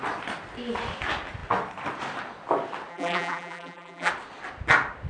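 Indistinct speech in short, irregular bursts.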